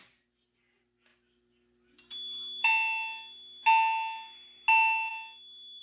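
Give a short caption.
The pull station's handle is yanked with a sharp click.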